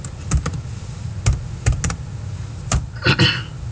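Computer keyboard keystrokes: about eight separate, irregularly spaced clicks as a short command is typed at a terminal, then a brief rustling burst a little after three seconds.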